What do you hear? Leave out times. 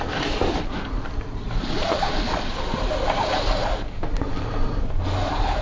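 Paracord being drawn through a woven knot.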